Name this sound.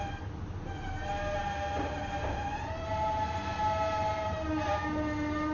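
train wheels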